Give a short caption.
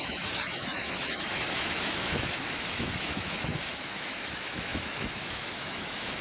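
Steady rushing noise of storm rain and wind over floodwater.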